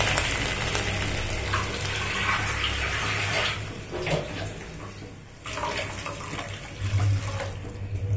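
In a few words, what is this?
water pouring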